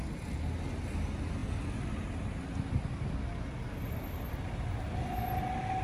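Steady low rumble of a vehicle in motion, with a faint steady whine joining in about four and a half seconds in.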